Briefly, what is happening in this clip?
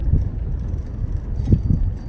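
Bicycle rolling over paving stones: a steady low rumble of tyres and wind on the microphone, with light rattles and clicks from the bike.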